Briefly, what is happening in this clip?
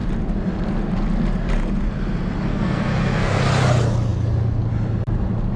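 Steady low rumble of wind and road noise while riding a bicycle up a road climb.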